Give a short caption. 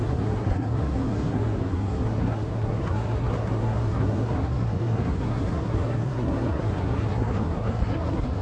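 Harley-Davidson Roadster's 1202 cc air-cooled V-twin running steadily at highway speed. It is heard as a constant low drone mixed with heavy wind noise on the camera microphone.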